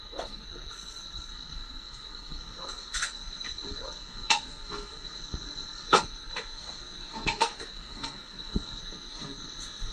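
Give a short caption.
Steady high-pitched insect trill, with scattered light clinks and taps.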